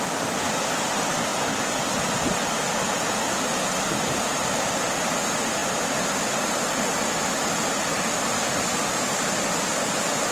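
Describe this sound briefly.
Muddy floodwater of the Gravina torrent in spate, rushing steadily over its gravel bed with an even, unbroken noise.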